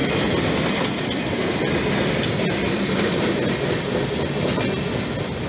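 Freight cars rolling past on the rails: the steady noise of steel wheels on the track, easing off a little near the end as the last car goes by.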